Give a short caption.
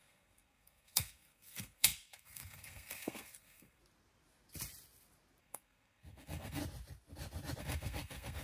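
Dry dead branches being snapped off a fallen tree and broken by hand, for firewood.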